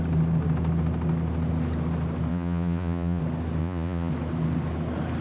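Small motorboat's engine running at a steady cruising speed, a constant low hum with no change in pitch, as the boat moves through calm water.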